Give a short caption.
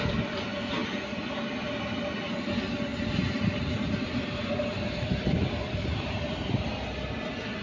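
Gas stove burner running with a steady rumble under a covered wok of noodles cooking in broth. A constant hum runs through it.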